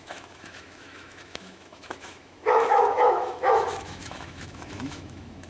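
Border collie barking three times in quick succession, about halfway in: a demand bark at a tennis ball being held up during fetch.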